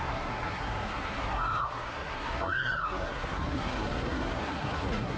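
Water rushing and splashing through an enclosed water slide tube as a rider slides down it. About one and a half and two and a half seconds in, two short high squeals rise and fall in pitch.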